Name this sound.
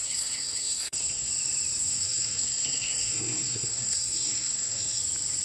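wading footsteps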